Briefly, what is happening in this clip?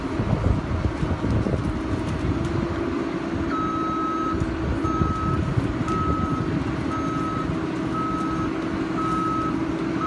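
Tracked excavator's diesel engine and hydraulics running steadily, the pitch shifting slightly as it works.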